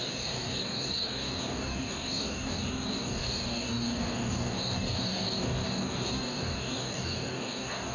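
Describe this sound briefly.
Steady high-pitched chirring of insects, crickets by the sound of it.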